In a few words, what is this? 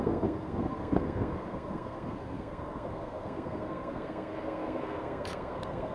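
wind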